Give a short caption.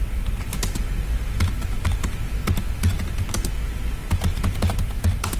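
Typing on a computer keyboard: irregular single keystrokes as a short message is typed, over a steady low hum.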